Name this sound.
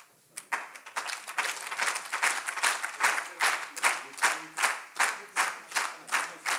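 crowd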